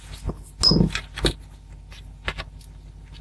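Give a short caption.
Flush side cutters clicking and snipping a capacitor's wire leads on a circuit board, with scattered small taps of handling.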